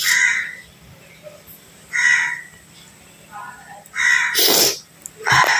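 A crow cawing faintly, several separate calls a second or two apart, with a sharper, harsher burst about four and a half seconds in.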